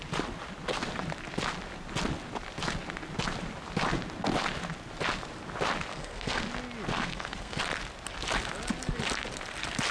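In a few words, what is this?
footsteps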